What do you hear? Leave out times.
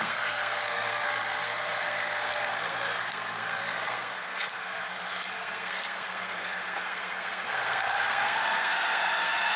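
Fiat 640 tractor's diesel engine running steadily under load as it pulls a heavily loaded sugarcane trailer over soft ground.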